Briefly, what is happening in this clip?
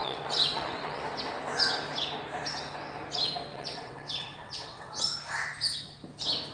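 Small birds chirping in many quick, short, high calls, over a steady low machinery hum.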